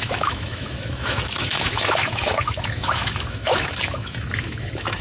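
Shallow muddy water sloshing and splashing in irregular bursts as hands grapple with a large catfish, the loudest splashes about one and a half seconds in.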